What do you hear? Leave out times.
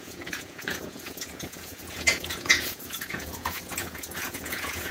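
Rhodesian Ridgeback puppies faintly chewing and smacking as they eat chicken fed from a hand.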